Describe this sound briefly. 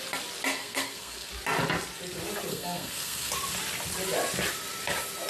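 A spatula stirring and scraping freshly added vegetables through browned ground pork in a hot skillet, the food sizzling as it fries.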